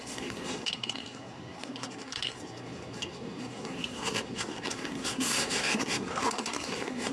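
Newspaper rustling and crinkling as it is pressed and folded around a metal spray can, with a few light clicks and clinks. A louder rustle comes near the end as the paper tube is slid off the can.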